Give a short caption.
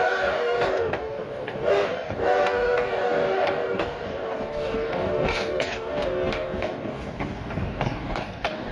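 Steam locomotive chuffing as it pulls past.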